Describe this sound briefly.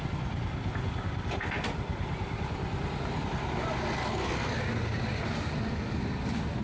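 A small engine running steadily at idle, with road traffic swelling past several times.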